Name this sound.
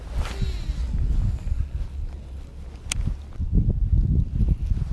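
fishing reel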